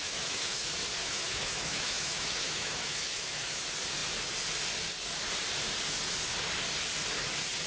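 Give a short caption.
Steam hissing steadily from the standing West Country class Pacific steam locomotive 34046 Braunton.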